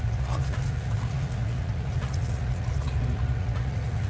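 A steady low hum runs underneath soft wet handling sounds and a few faint taps as a whole armadillo carcass is rolled onto its back in a metal roasting pan of rice and vegetables.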